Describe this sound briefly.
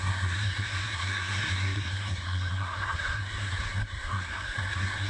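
Four-stroke racing kart engine running hard under load on track, heard close up on the kart, easing off briefly a few times.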